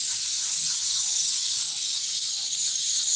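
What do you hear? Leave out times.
Wind-up clockwork motor of a toy elephant kit whirring, a high hissing whir.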